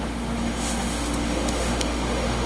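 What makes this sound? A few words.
cordless drill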